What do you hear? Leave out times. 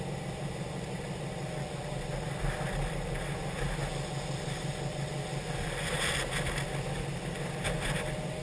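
2011 Subaru WRX's turbocharged flat-four engine idling steadily.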